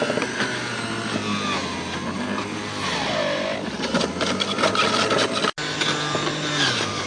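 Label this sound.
juicer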